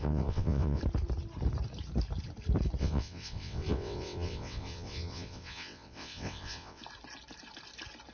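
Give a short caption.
Tampico orange drink pouring from a large plastic jug into a cooler full of liquid and cut fruit.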